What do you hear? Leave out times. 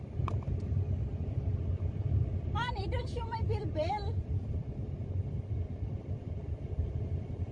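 Steady low rumble of a pickup truck being driven, heard from inside the cab.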